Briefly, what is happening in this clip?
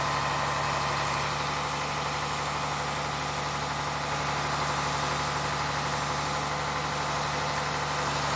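Truck diesel engine running steadily at idle, powering the hydraulics of a truck-mounted Effer 210 knuckle-boom crane as its boom moves.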